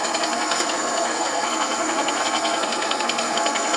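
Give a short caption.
Myford ML7 lathe running steadily, its faceplate spinning a nine-inch cast flywheel, with an even mechanical hum and a steady high whine.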